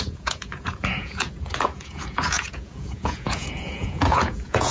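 Clear plastic photopolymer stamp being peeled from its carrier sheet and its clear plastic case handled: light, irregular crackles and clicks of plastic, with a louder clack near the end.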